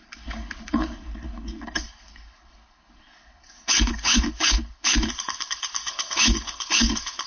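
Airsoft rifle firing: a few sharp single shots about three and a half seconds in, then a rapid burst of fire lasting about two seconds. Before that, rustling in dry leaves.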